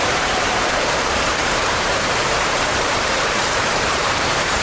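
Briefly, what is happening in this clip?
River water running over a shallow riffle: a steady rushing, splashing hiss.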